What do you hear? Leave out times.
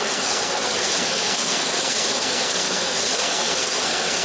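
A rice combine harvester at work, giving a steady, even mechanical rushing noise with no distinct engine note.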